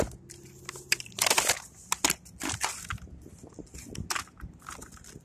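Cardboard and clear plastic blister packaging being torn apart and crumpled by hand: irregular crackling and crunching, with a few louder crunches.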